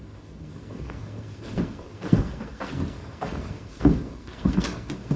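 Footsteps walking through a house: a series of dull thuds, about two a second, starting about one and a half seconds in.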